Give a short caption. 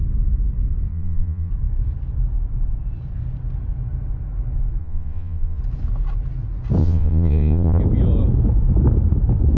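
Steady low road and engine rumble inside a moving car's cabin.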